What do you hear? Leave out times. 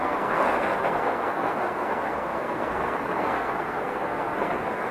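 Steady rushing of river water flowing past close by.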